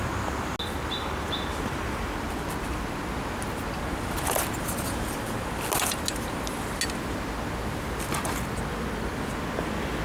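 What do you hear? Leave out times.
A few sharp clicks and knocks, like hard objects being handled and set down, over steady outdoor background noise, with a few faint high chirps.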